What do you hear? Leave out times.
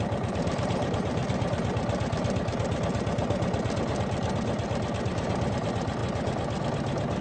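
Homemade tractor's single-cylinder Andoria S320 diesel engine running steadily under way, with an even, rapid beat of exhaust pulses.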